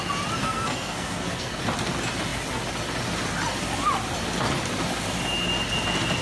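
Kiddie car carousel running: its rotating platform and drive give a steady low mechanical rumble and hum, with a few brief higher squeaks and a single knock about four and a half seconds in.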